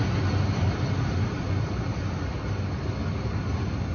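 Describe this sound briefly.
SBB passenger train of Einheitswagen IV coaches rolling out of the station: a steady low rumble of wheels and running gear.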